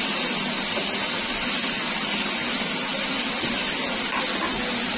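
Chopped capsicum and onion sizzling in hot oil in a pan, a steady hiss, with one sharp click about four seconds in.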